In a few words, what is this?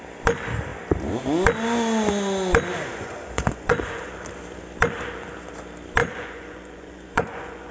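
axe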